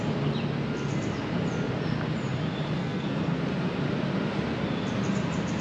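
Steady rumble of city traffic, with a few faint bird chirps high above it.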